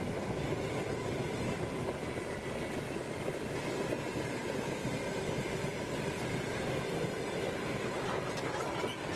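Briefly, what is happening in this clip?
Freight train behind a 2ES10 'Granit' electric locomotive rolling past, its wagon wheels clattering steadily over the rail joints in a continuous loud rumble.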